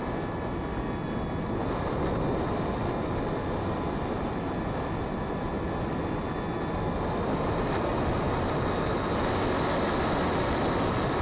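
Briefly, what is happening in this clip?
Electric motor and pusher propeller of a small foam flying wing, heard from a camera on board with air rushing past.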